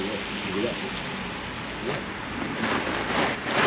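Steady hiss of traffic on a wet, slushy street, like tyres on a wet road, swelling near the end as a car passes.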